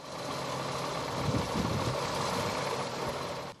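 Wheel loader's diesel engine running steadily; the sound cuts off just before the end.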